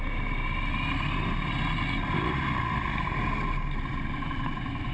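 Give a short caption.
Onboard sound of a Harley-Davidson police motorcycle's V-twin engine running at low, steady speed, its pitch rising and falling gently with the throttle through tight turns. The engine is heard from a camera mounted on the bike behind the windshield.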